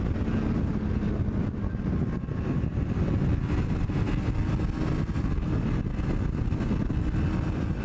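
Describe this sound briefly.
Yamaha MT-03 motorcycle engine running at cruising speed under heavy wind rush.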